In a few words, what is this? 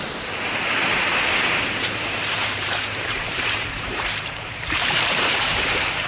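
ocean waves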